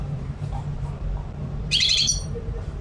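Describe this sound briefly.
Caged European goldfinch of the small parva race singing: phrases of fast twittering and trilled notes.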